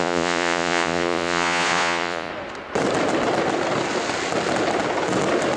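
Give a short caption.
Fireworks display: a dense, continuous barrage of bangs and crackling from shells bursting and tails rising.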